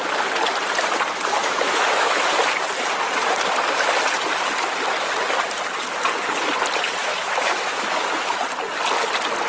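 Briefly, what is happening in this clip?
Small waves lapping and splashing at the lake shore.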